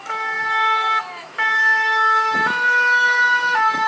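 French two-tone emergency siren on a fire engine, sounding close and loud. It alternates between a high and a low note, each held about a second, with a short break about a second in.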